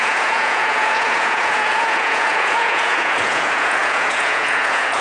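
Steady, loud applause from a crowd of spectators, starting suddenly and dying away near the end.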